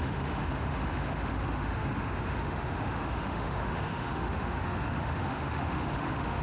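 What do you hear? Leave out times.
Steady, unbroken low rumble of vehicle noise, with no separate knocks, horn or other distinct events.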